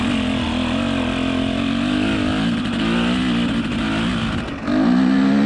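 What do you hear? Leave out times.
Motorcycle engine heard from the rider's position, revving up and easing off again and again while under way, with wind rushing over the microphone.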